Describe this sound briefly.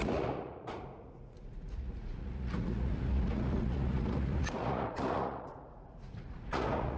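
9mm gunshots echoing in an indoor range: a Glock 22 Gen4 converted to 9mm and a 16-inch AR-9 pistol-caliber carbine fired in strings, each shot sharp with a ringing tail.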